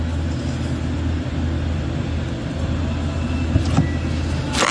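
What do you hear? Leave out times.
A steady low hum runs throughout.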